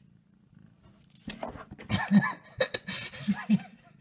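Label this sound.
cat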